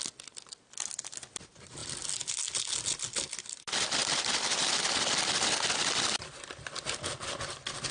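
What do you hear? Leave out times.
French fries shaken hard inside a paper bag with seasoning powder.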